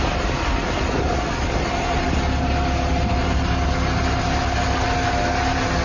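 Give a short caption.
Tadano GR300XL-1 rough-terrain crane's Cummins QSB5.9 turbodiesel engine running steadily.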